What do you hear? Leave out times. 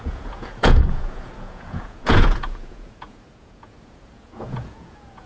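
A pickup truck's doors being shut: several knocks and thuds.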